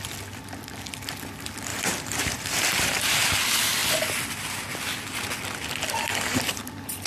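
Thin plastic carrier bag rustling and crinkling as it is handled, with scattered light clicks and taps. One sharper click about two seconds in, and the rustling is loudest around three seconds in.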